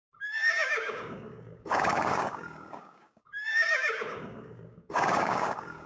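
Horse neighing, the same call heard twice: a high, wavering whinny that fades, then a loud breathy rush of air.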